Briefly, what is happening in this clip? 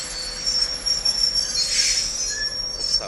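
Railway train wheels squealing on the rails.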